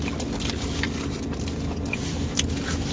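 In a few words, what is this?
paper bag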